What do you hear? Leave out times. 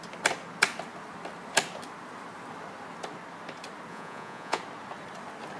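Phillips screwdriver tightening the smart lock's mounting screws, with a dozen or so irregular sharp clicks and ticks of metal on metal.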